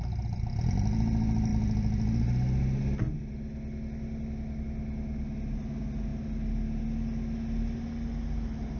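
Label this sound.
car engine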